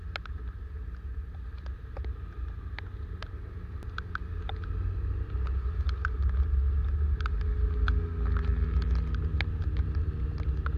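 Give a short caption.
Wind rumbling on the microphone of a motorcycle riding through heavy rain, with raindrops ticking on the camera and tyre hiss on the wet road.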